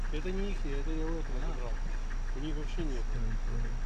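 A BMW car's engine idling with a steady low hum, heard from inside the cabin under a person's voice.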